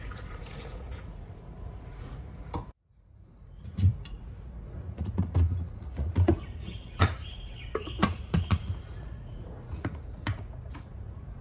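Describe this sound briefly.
Scattered kitchen knocks and clicks.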